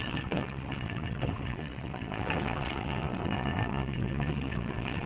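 Steady wind and sea noise on an open fishing boat, with a few faint clicks.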